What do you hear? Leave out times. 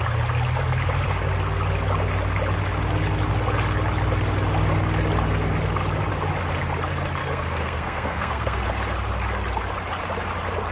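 Shallow stream running over stones, a steady water hiss.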